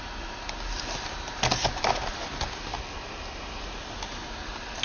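Packaging being handled in a quiet room: a few faint clicks, then a short cluster of sharper clicks and a brief rustle about two seconds in.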